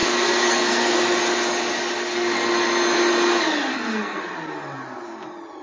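Wet/dry shop vacuum running with a steady motor whine while drawing through its hose. About three and a half seconds in it is switched off, and the whine falls in pitch as the motor spins down.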